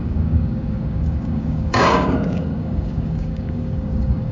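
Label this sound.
metal clang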